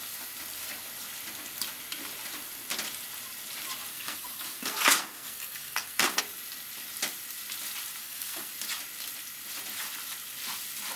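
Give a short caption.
Chicken, potatoes and onions sizzling in a frying pan while they are tossed with silicone-tipped tongs.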